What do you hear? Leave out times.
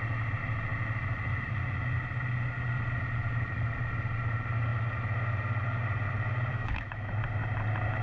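Motorcycle engine running steadily under way.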